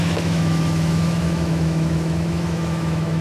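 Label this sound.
motorboat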